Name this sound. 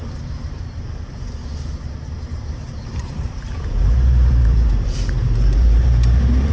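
minibus engine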